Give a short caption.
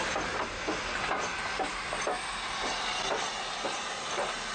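USATC S160 steam locomotive passing slowly at close range.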